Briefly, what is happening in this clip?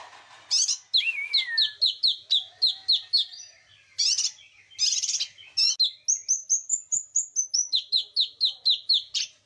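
Caged kinoi leafbird singing hard: long rapid trills of even, evenly spaced notes, broken by loud sharp notes and a few short slurred whistles.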